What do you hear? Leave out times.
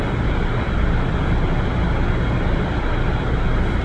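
Steady low background rumble and hiss with no clear source.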